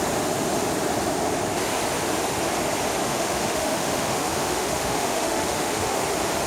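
Düden Waterfall's cascades and white-water rapids, running at high flow, make a steady, unbroken rush of falling and churning water.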